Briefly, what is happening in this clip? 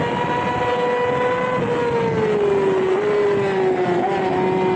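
Yamaha R6 600cc inline-four racing motorcycle engine at high revs, accelerating through the gears: the pitch climbs and steps down at each upshift.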